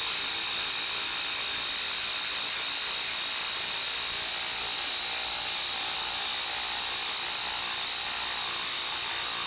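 Ryobi P235A 18-volt impact driver hammering without a break as it drives a 6-inch screw into a log through an impact socket, a steady high whine over the rapid rattle of the impact mechanism.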